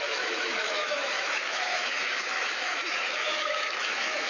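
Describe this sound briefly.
A large audience applauding, dense and steady clapping throughout.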